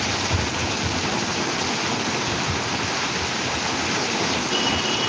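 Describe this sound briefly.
Heavy rain pouring down in a steady, dense hiss, with rainwater running across the road.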